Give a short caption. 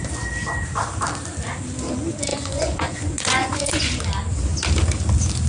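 Hands pulling apart a dry, fibrous arrowroot root mass to get at the tubers. Roots tear and rustle and soil crumbles, with scattered crackles and a couple of sharper knocks.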